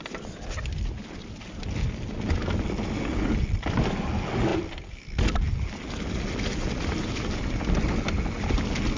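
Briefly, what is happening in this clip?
Mountain bike rolling fast down a dirt trail covered in fallen leaves: tyres rolling over dirt and leaves, with wind on the microphone swelling as speed builds. A few sharp knocks as the bike hits bumps.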